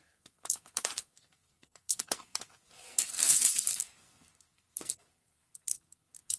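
Dry grass rustling and crinkling under the hands, with scattered light clicks of small rocks being set down among it. The longest stretch of rustling comes about three seconds in.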